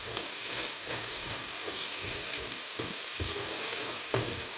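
Onion, tomato and berbere base frying in oil in a nonstick pan: a steady sizzle, with the soft irregular scrape and tap of a wooden spatula stirring it.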